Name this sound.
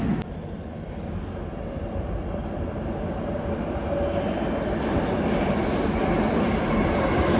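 subway train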